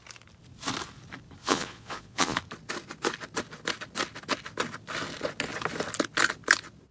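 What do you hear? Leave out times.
Slime being pressed and squeezed by fingers, crackling and popping in fast runs of sharp clicks: crunchy hollow slime balls and foam-bead (floam) slime.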